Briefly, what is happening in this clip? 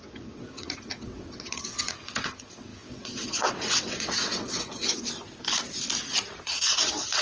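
Craft tape and cardstock being handled.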